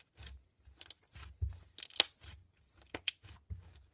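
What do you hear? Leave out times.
Hands kneading and squeezing a stiff, not very stretchy slime, giving irregular squelches and many short crackling clicks with a few soft thuds as it is pressed and folded.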